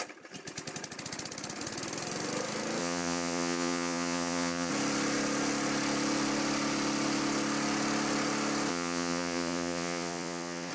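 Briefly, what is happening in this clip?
Briggs & Stratton 3.5 HP single-cylinder push-mower engine being recoil-started.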